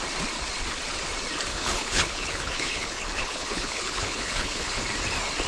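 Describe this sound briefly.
River water flowing steadily.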